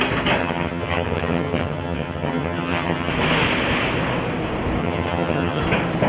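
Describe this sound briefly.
Heavy demolition machinery: a diesel excavator running while debris crunches and clatters, with a steady low engine hum underneath and the noise swelling louder a few times.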